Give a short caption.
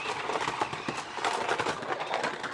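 Shake 'n Go toy cars running and crashing on a plastic race track: a busy rattling and whirring full of small clicks and knocks.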